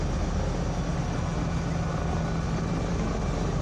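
Steady drone of engines running, with a low, even hum under a wash of noise.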